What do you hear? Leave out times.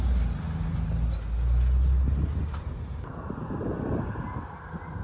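Semi-trailer trucks driving past at road speed.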